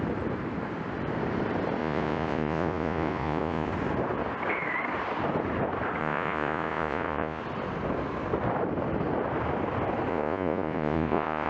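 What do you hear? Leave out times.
Steady wind and road noise on a bike-mounted camera's microphone while cycling along a road.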